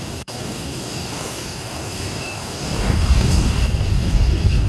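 Lions growling low over a buffalo carcass as a lioness contests a male for the meat, coming in about two and a half seconds in and growing loud. Insects chirp steadily in the background.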